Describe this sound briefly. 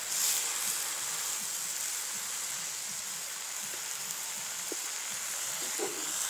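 Red spinach leaves sizzling and steaming in a hot karahi as they wilt: a steady hiss, with a few faint clicks.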